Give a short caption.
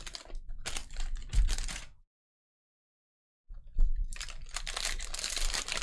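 Trading card packs being handled and stacked on a table.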